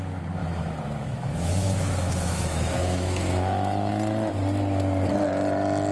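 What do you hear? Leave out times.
Rally car driven hard on a gravel stage, its engine revving with the pitch rising and falling repeatedly as the driver works the throttle and gears through the corners.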